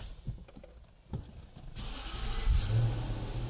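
Infiniti FX50's 5.0-litre V8 started by push button: a few clicks, a short burst of cranking, then the engine catches about two and a half seconds in and settles into a steady idle.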